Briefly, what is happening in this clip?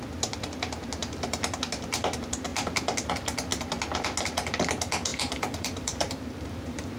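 A spatula stirring thick hot-process soap batter in a plastic mixing bowl, mixing in the fragrance.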